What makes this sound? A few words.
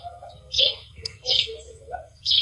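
bird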